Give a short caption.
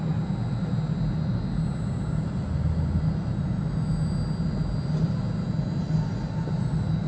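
Cummins 6BTA5.9 turbocharged, aftercooled inline-six diesel engine running steadily at a constant speed, a low, even drone.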